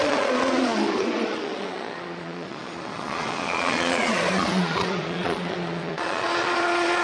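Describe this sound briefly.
IMSA sports race cars passing at speed one after another, engine notes sweeping up and falling away as each goes by, the sound swelling and fading several times.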